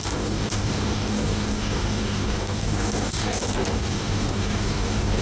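Dry onion skin crackling and rustling faintly as it is peeled off with a small knife, with a few light clicks, over a steady low hum.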